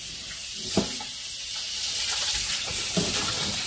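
Pull-down kitchen faucet sprayer running water into a stainless steel pot, a steady hiss of spray, with a light knock about a second in.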